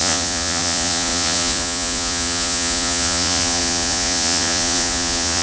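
An engine running steadily with an even, rapid beat, under a constant high hiss.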